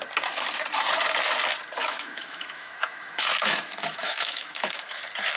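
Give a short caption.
A metal hobby pick scraping and tape peeling off a foam RC airplane fuselage as it is handled, in irregular scrapes, clicks and rasps.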